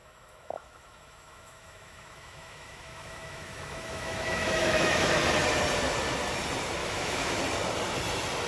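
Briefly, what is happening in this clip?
A Class 185 electric locomotive hauling an intermodal freight train approaches and passes.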